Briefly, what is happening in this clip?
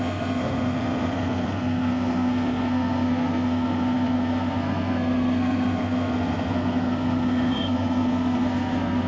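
Heavy diesel engines idling steadily, from a semi dump truck and an asphalt paver, with a strong low drone.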